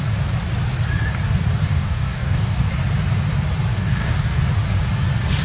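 Steady low rumble, with a short hiss near the end.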